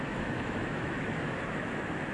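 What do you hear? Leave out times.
Water rushing down a small rock cascade into a pool.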